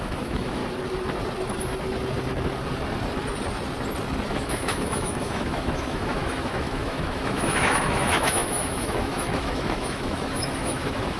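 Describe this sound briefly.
Wind rush and road noise heard from a camera on a moving motorcycle.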